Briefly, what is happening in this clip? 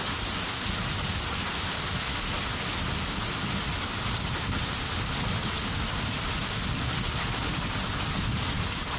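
Heavy rain falling steadily on pavement, an even hiss that doesn't let up.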